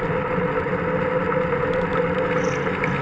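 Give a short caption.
Wind and rolling noise from a mountain bike in motion, picked up by a camera mounted on the bike.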